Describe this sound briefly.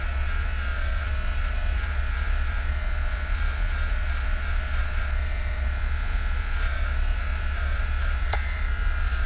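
Electric hair clippers buzzing steadily as they cut hair short at about 3 mm, the pitch wavering now and then as the blades bite into the hair.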